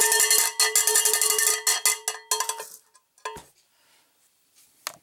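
Cowbell rung rapidly, a fast clatter of strokes over its ringing tone, for about three and a half seconds before it stops and dies away. A single knock follows about half a second later.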